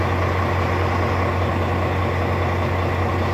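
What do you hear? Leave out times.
Volvo VNL semi truck's diesel engine idling steadily, heard from inside the cab.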